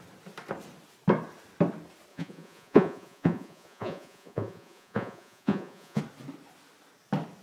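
Footsteps on wooden stairs, a steady run of thuds at about two a second, the heaviest around the middle.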